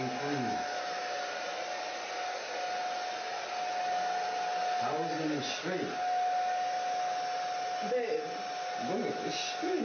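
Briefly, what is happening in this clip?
Hand-held hair dryer with a comb attachment running steadily, a rushing hiss with a constant whine.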